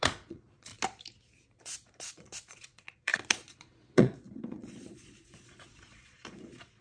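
Craft supplies handled on a non-stick craft mat: a string of sharp clicks and taps from a Distress Oxide ink pad, a water spray bottle and a sheet of cardstock, the loudest a little under four seconds in, followed by a short rustle as water goes onto the ink smear.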